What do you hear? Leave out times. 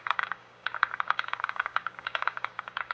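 Typing on a lubed and assembled TX66 custom mechanical keyboard.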